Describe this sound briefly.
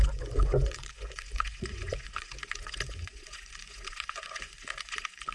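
Water splashing and sloshing, with irregular small knocks and a few low thumps.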